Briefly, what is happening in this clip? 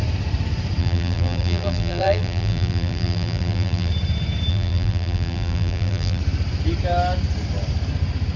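Honda Beat scooter's single-cylinder engine idling, a steady low hum.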